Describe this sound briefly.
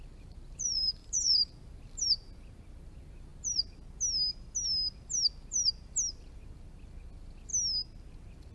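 Chestnut-rumped thornbills calling: thin, high notes, each sliding quickly down in pitch, given singly and in quick runs of two to four throughout.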